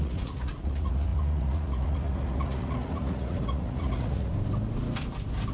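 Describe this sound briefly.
Inside the cabin of a 2004 Subaru Impreza WRX STI at full effort on a dirt rallycross course: its turbocharged flat-four engine revving up and down through the gears, with gravel and mud rattling against the underbody.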